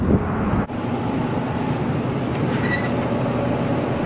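Steady hum of a supermarket's refrigerated dairy aisle, with a faint steady tone in it, starting suddenly just under a second in.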